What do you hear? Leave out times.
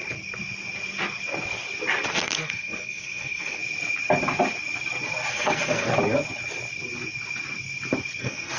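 Steady chorus of night insects, a continuous high-pitched trilling, with scattered knocks and clicks of handling.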